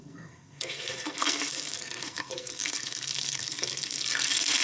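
Cinnamon and other whole spices sizzling and crackling in hot oil in a cooking pan. The sizzle starts suddenly about a second in as the spices hit the oil, and grows louder near the end.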